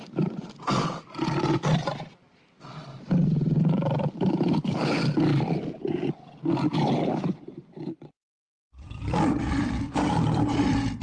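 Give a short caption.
Lion roaring: three long bouts of deep roars and grunts separated by brief pauses.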